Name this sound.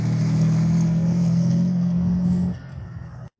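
rally car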